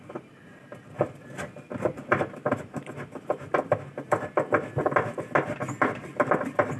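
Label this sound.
hand tool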